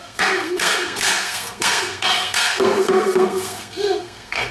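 Toddler banging a wooden drumstick on a wooden toy train table. There are a dozen or so sharp knocks at an uneven pace of two to three a second.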